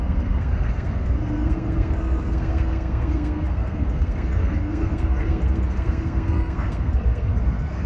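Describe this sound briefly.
Airbus A380-800's four jet engines rumbling steadily and low as the airliner climbs away after takeoff.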